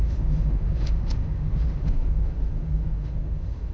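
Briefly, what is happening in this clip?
Car driving in traffic, with engine and road noise picked up by a dashcam.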